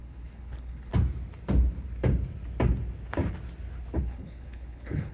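Footsteps of a person walking at an even pace, about two steps a second, over a low steady rumble.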